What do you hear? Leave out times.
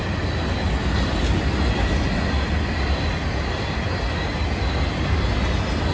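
Florida East Coast Railway mixed freight cars rolling past close by: a loud, steady rumble of steel wheels on the rails, with a thin, steady high squeal from the wheels running through it.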